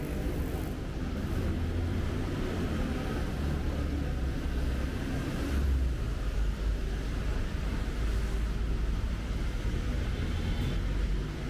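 Road traffic: vehicle engines running close by, a steady low rumble with engine notes that shift as vehicles move past.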